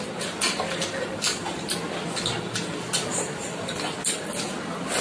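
Eating sounds of people eating with their hands: irregular short wet smacks and clicks of chewing and lips, with fingers working fried rice on a plate, a few of the smacks louder.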